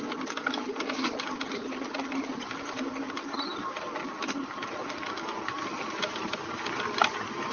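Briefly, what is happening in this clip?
Gunai MX25 electric bike riding along a bumpy dirt trail: a steady electric-motor whine over tyre and rolling noise, with scattered sharp clicks and rattles from the bike going over bumps.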